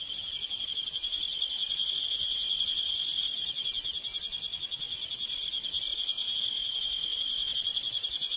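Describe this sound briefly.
Field crickets singing a continuous, high-pitched pulsing trill.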